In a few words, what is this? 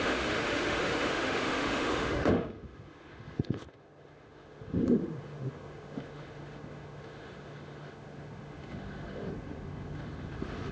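car engine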